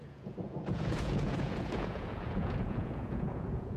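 Thunder rolling: a low rumble that sets in suddenly about a second in, crackling at first, and carries on.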